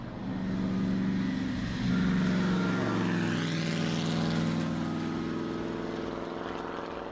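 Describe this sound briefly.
1934 Alfa Romeo P3 Tipo B's supercharged 3.2-litre straight-eight engine accelerating hard. Its pitch rises in long pulls, with short breaks between them.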